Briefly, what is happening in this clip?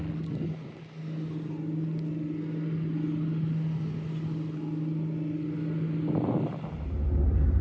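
Heavy diesel vehicles running hard as a tractor drags an ex-military REO truck across rough ground.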